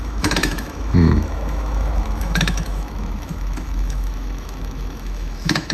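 Five or so brief metallic clicks and light rattles, spaced irregularly, as the flywheel of a small horizontal hot-air Stirling engine is flicked by hand to start it; the engine has not yet caught and run.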